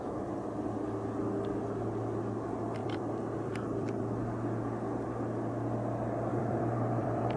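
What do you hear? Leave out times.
Engine drone of a large formation of propeller-driven WWII fighters approaching, a steady low hum growing louder throughout, with a few faint clicks.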